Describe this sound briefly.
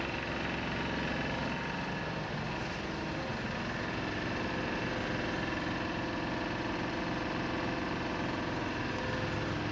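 Heavy-haul truck's diesel engine running steadily at crawling speed.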